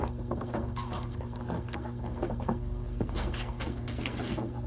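Scattered light clicks, scrapes and rustles of a steel wire-rope cable assembly and its shackle hardware being handled, busiest about halfway through, over a steady low hum.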